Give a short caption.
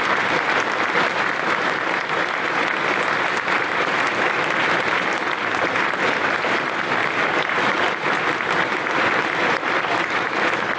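A large audience applauding.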